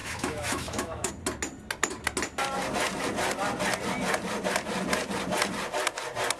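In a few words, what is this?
machete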